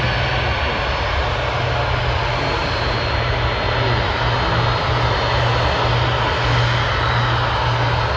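Boeing 767-300ER's twin jet engines at low taxi power: a steady rushing jet noise with a faint high whine and a low rumble underneath.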